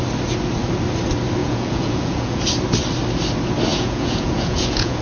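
Ballpoint pen writing on a sheet of paper on a table: short, irregular strokes of scratching, over a steady low hum.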